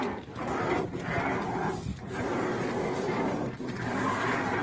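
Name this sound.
steering rack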